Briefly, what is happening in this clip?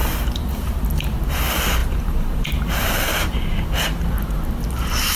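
Close-up eating sounds: chewing and slurping of instant noodles.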